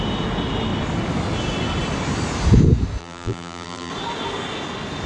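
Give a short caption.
Jet engines of an Air India Airbus A320-family airliner running at low taxi power: a steady rumble with a faint high whine.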